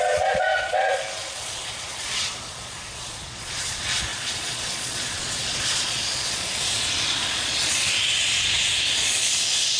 Sound effects > Other mechanisms, engines, machines
Steamtrain start and roll past from station
Umgeni Steam Railway steam loco pulling out of Kloof station in Durban South Africa. Whistle then shunt past and roll on. Can be used in full or lots of different sounds.